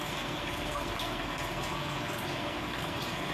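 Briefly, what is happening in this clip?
Aquarium air curtain bubbling: a steady stream of air bubbles rises and bursts at the water surface, a constant bubbling and trickling with scattered small drips and pops.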